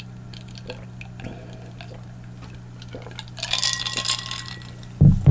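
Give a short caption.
Soft gulping while drinking cola from a glass, a short breathy exhale.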